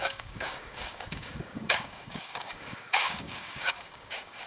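Small hand tool scraping and chipping into the frozen, water-glazed crust of a snow igloo mound: a series of irregular crunchy strokes, the loudest about one and a half and two and a half seconds in.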